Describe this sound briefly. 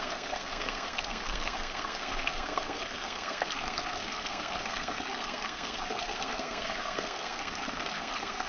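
Aquarium water trickling and splashing steadily.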